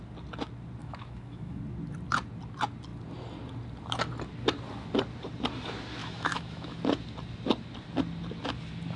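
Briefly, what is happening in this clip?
Close-miked chewing of a crisp cucumber stick topped with fish-egg sauce.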